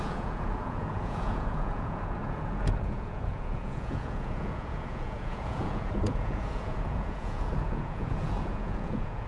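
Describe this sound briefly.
Road noise inside a moving car: a steady low rumble of engine and tyres, with scattered light knocks as it rolls over the road surface.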